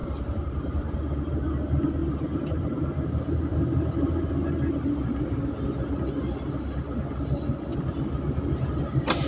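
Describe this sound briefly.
Motor vehicle driving on a highway: steady engine and road rumble, with several brief swells of hiss.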